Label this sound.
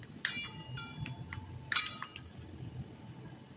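pizza cutter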